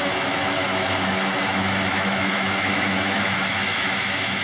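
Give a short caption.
Twin Pratt & Whitney PT6A turboprop engines of a King Air C90A running at low power as it taxis: a steady propeller drone with a high thin turbine whine.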